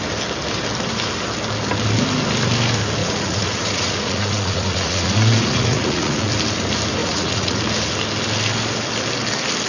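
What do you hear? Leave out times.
Vegetables and chicken sizzling steadily in a wok while they are stirred.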